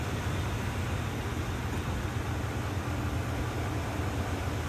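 Steady low hum under an even hiss of background noise, unchanging throughout.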